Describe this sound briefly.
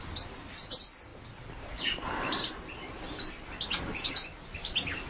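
Small birds chirping: a steady stream of short, high chirps, with a few lower rising-and-falling calls now and then.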